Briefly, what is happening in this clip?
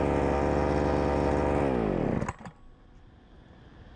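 Handheld Oshima earth auger's two-stroke engine drilling into soil.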